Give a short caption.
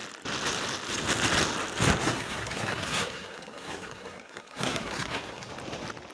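Thin plastic rain cape rustling and crinkling in irregular surges as it is pulled on, with rain pattering.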